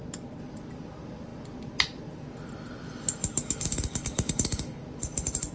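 Hearthstone V2 ratchet fidget coin being turned by hand, fitted with a swapped-in ratchet of a different strength: two single clicks, then a fast run of ratchet clicks, about eight a second, in the second half.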